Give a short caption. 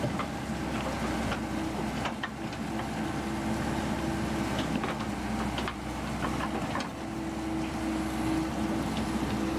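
Komatsu hydraulic excavator's diesel engine running steadily.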